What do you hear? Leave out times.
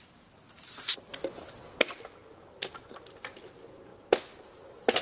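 Axe chopping into a felled log lying on the ground.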